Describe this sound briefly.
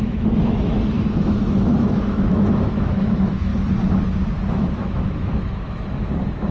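Steady road traffic and rushing air heard from a moving bicycle.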